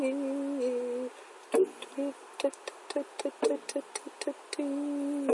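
A woman humming two long wordless notes, each stepping down in pitch, one at the start and one near the end. Between them a drum beats steadily, about three beats a second.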